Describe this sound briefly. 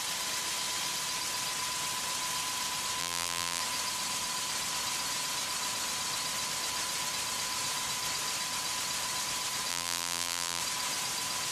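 Seed-processing gravity separator running, beans spreading across its vibrating air deck: a steady machine noise with a constant high whine.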